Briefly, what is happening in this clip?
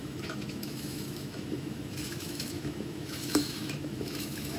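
Soft sips of carbonated water drawn through a plastic straw from a can, over a faint steady hum.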